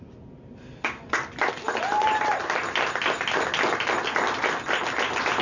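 A small group of guests clapping and applauding for the exchange of rings, breaking out suddenly about half a second in and keeping up steadily.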